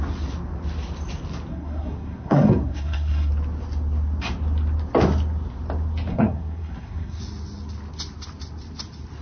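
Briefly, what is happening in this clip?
Hands working raw lamb pieces in an enamel bowl: irregular handling noises and scattered clicks.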